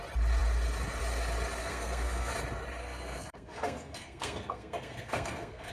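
A loud, steady low rumble with hiss for about three seconds, then, after an abrupt break, a series of sharp metal clanks and bangs as a cut-off piece of the old Bedford truck's cargo body is thrown down and hits the ground.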